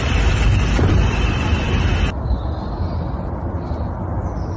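Wind buffeting a handheld phone's microphone outdoors, a low rumble with hiss, and a single thump about a second in. A little past two seconds the hiss drops away abruptly, leaving a quieter rumble.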